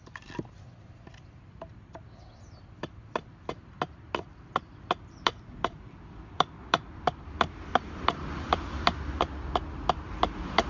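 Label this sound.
hatchet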